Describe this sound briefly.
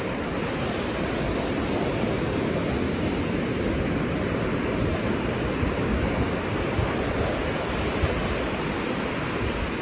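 Shallow surf washing up and drawing back over a flat sand beach.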